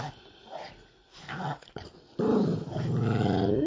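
A pet dog growling: one long, low growl of about a second and a half, coming a little past halfway, after a few short quieter sounds.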